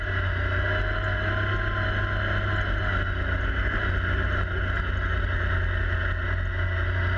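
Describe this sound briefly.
Yamaha YXZ1000R side-by-side's three-cylinder engine running loud under way, heard from inside the open cab over a heavy low rumble, its pitch rising and falling as the driver accelerates and eases off along the trail.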